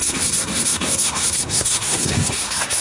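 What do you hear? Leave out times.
A putty spreader scraping polyester body filler across a truck cab's sheet-metal panel in repeated quick strokes.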